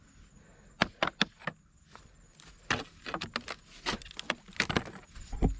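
Short sharp clacks and knocks of hard objects: four in quick succession about half a second in, then an uneven run of them from about two and a half seconds in until near the end.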